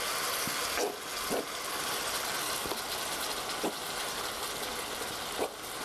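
Vegetables sizzling and hissing steadily in a cast-iron Dutch oven as strained tomatoes (passata) are poured in from a carton, with a few short glugs from the pouring.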